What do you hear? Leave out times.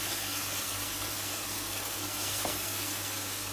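Chicken, potato and green pepper curry sizzling steadily in a non-stick wok as a spatula stirs it.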